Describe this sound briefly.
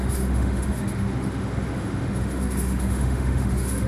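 Steady low hum of an idling diesel engine, with a few faint metallic clinks from bungee-cord hooks being fitted around the bike.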